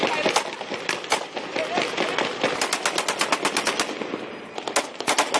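Automatic gunfire from soldiers' rifles: a few single shots, then a rapid burst about two and a half seconds in lasting about a second, and another rapid burst from about four and a half seconds in.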